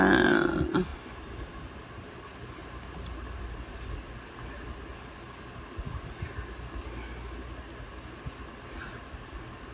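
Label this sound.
laugh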